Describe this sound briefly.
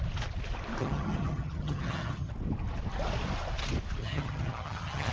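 Wind buffeting the microphone over the wash of open sea beside an outrigger fishing boat, with splashes and a few knocks as a fish on a longline is pulled from the water and hauled aboard.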